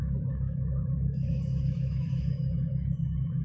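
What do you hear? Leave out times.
Steady low engine rumble with a deep hum and fast, even pulsing.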